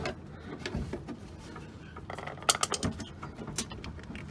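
Small plastic clicks and rattles as the wire clip and electrical connector are worked off a windscreen washer pump by hand, with a sharper click a little over halfway through.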